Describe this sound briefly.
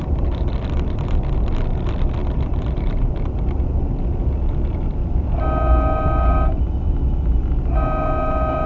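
Steady low rumble of a vehicle driving on the road.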